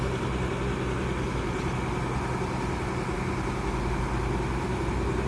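Bus engine idling steadily, a low, even hum.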